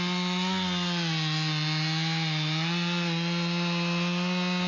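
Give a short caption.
Gas-powered Stihl chainsaw cutting into the base of a large poplar trunk.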